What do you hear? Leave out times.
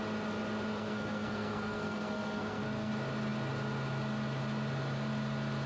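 Road-paving machinery's engine running steadily at a constant speed: an even mechanical drone with a steady hum and no revving.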